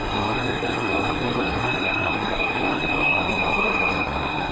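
Alstom Citadis 403 tram passing close by: a steady rumble of steel wheels on rail with a thin, high, steady tone that grows stronger around the middle.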